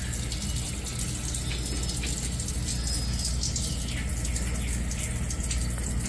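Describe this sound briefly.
Handheld shower head spraying a steady stream of water onto a shower base beside the drain, a continuous hiss and splatter, over a steady low rumble. This is the first water test of a newly plumbed shower.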